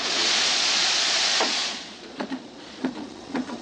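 Laundry steam press letting off a loud, steady hiss of steam for about two seconds, then a few light knocks and clunks as the press is worked.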